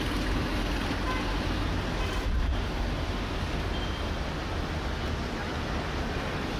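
Airbus A330-300 airliner's jet engines during its landing rollout: a steady, even rumble, briefly louder about two and a half seconds in.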